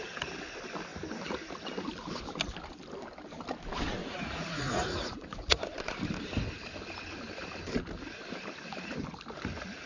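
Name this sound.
fishing kayak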